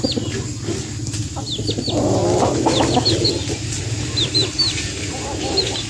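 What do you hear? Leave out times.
Chickens clucking as they forage among dry leaves.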